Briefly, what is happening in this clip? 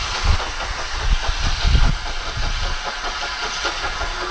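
Small industrial steam locomotive working along the yard with a brake van, its steam and exhaust giving a steady hiss over low irregular rumbles and knocks.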